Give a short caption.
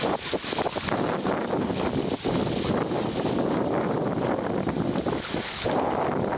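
Wind buffeting the microphone over water rushing and splashing past the hulls of a small sailing catamaran under way.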